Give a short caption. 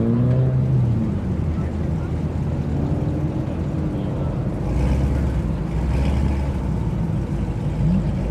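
Chevrolet Corvette C7 Stingray's 6.2-litre V8 running at low speed as the car pulls away.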